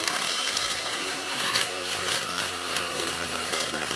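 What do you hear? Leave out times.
The small two-stroke petrol pony starting engine of a DT-75 crawler tractor starts up suddenly and runs fast.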